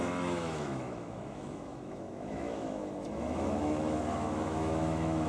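Airboat engine and propeller running loud, revving up, easing off, then revving up again and holding.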